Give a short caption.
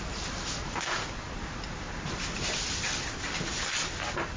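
Scattered light clicks, knocks and rustles from cardboard, scissors and a tape measure being picked up and set down on a cloth-covered table.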